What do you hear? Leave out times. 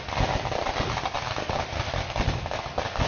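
Firecrackers and fireworks going off in a dense, rapid, unbroken barrage of bangs and crackles at a fireworks display.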